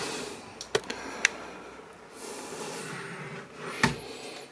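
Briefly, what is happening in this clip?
Wooden sideboard cupboard doors being handled: a few sharp clicks.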